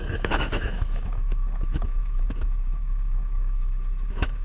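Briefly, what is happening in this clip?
Small fishing boat's engine running steadily with a low rumble, under scattered clicks and scrapes of fishing tackle being handled close to the microphone.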